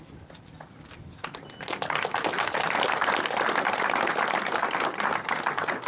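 A small crowd applauding, made up of many separate hand claps, starting about one and a half seconds in after a quiet moment.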